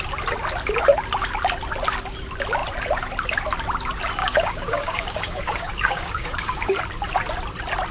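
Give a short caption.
Water lapping and trickling at the shoreline: a constant patter of small splashes and gurgles.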